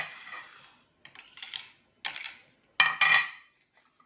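White ceramic plates of garlic cloves being slid and set down on a granite countertop: four short scraping, clattering strokes, the loudest about three seconds in.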